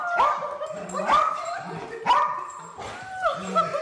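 Dog greeting its owner with loud, excited high-pitched whining yelps, about six in a row, each starting sharply and holding its pitch briefly.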